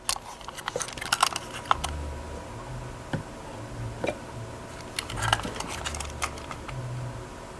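Clicking and rattling of plugs, wire nuts and cords being handled on a fan-control test rig, in two clusters: one starting just after the beginning and one about five seconds in.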